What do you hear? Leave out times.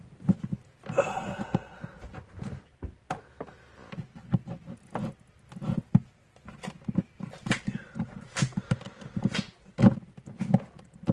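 Handling noise from a plastic action figure being posed: irregular small clicks and taps of plastic, with a couple of brief rustles.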